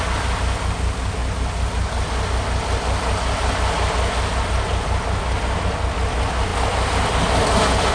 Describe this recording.
Sound of the waves, On the coast, Zoom H2n MS+XY +Sptial Audio